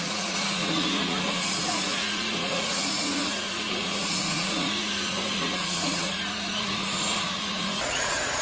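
Handheld electric disc sander running steadily against a solid-wood tabletop: a continuous motor hum under the rasp of the abrasive disc on the wood. The hum cuts off abruptly about eight seconds in and gives way to a lower, rougher noise.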